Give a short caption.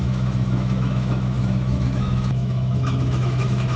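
Small bottling line running, a steady low machine hum with a noisy hiss over it and a few light irregular ticks.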